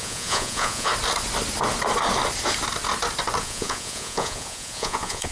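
Metallic scrapbook paper crinkling and rustling as a piece is cut out of it, with small irregular ticks and two sharp clicks near the end.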